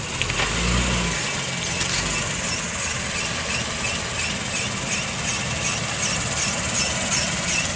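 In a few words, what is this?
car brakes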